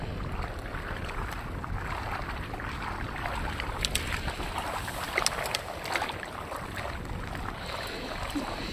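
Sea water lapping and sloshing against a concrete harbour wall, with wind buffeting the microphone. A few short clicks come near the middle.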